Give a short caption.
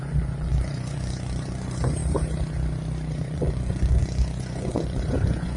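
A vehicle engine running steadily with a low hum, with scattered knocks and rattles.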